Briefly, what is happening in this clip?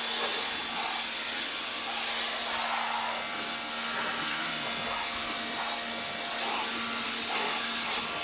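INGCO 1400 W electric pressure washer running: its motor-pump hums under the steady hiss of the water jet spraying against a car wheel and the paving.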